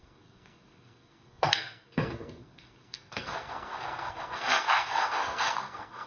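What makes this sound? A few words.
toy train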